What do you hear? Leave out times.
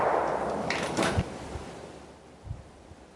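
Rifle shot from a .22LR rifle firing an airgun pellet on a nail gun blank.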